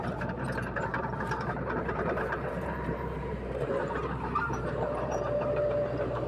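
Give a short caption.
Small crawler bulldozer's diesel engine running steadily under load as it pushes soil, with a rattle from the machine.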